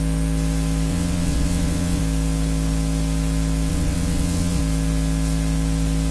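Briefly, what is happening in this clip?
Steady electrical hum with a buzzy stack of overtones and no other sound.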